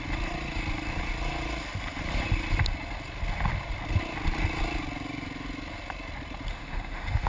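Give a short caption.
Dirt bike engine running under constantly changing throttle as it rides a rough trail, rising and falling in pitch, with frequent knocks and rattles from the bike jolting over rocks and ruts.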